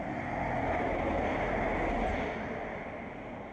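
A car driving past close by, its tyre and engine noise rising to a peak about a second in and then fading away.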